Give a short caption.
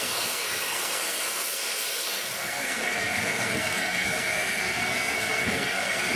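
Steam locomotive standing in steam, hissing loudly and steadily as steam escapes.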